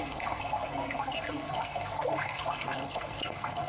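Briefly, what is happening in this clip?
Water in a crayfish tank running and bubbling steadily, a continuous wash with many small crackling pops.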